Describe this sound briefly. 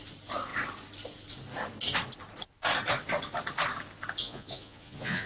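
Crispy flammkuchen crust crackling as it is cut into pieces on a wooden board: a run of faint, irregular clicks and crunches.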